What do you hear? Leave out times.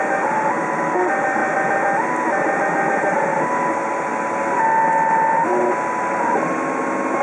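MakerBot Thing-O-Matic 3D printer printing: its stepper motors whine in thin tones that jump up and down in pitch as the axes change speed and direction, over a steady hiss.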